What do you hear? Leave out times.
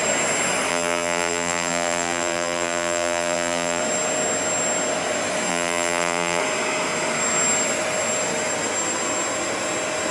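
Bissell ProHeat 2X Revolution Pet Pro carpet cleaner running steadily while being pushed over carpet: an even motor rush with a steady high whine over it.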